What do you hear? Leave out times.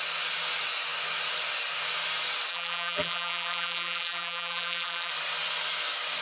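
Electric angle grinder running without a break as its disc grinds away the curved edge of a hardwood chopping board: a steady high whine mixed with the rasp of wood being cut.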